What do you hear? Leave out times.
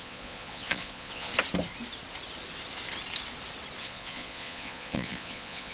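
Monofilament double-funnel fyke net being handled over the side of a small boat: about six scattered knocks and clatters as its hoops and gear bump the boat, over a steady low background noise.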